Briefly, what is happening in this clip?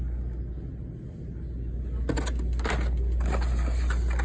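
Plastic blister-pack cards of Hot Wheels cars crackling and clicking as they are pulled out of a cardboard case, with cardboard scraping, in two bouts of handling.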